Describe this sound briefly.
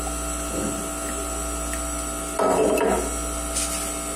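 Steady electrical mains hum made of several constant tones.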